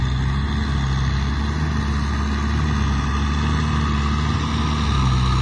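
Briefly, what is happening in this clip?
Kubota M6040 tractor's diesel engine running under load as it drives a rotary tiller through a flooded paddy, its note wavering up and down, growing steadily louder as the tractor comes closer.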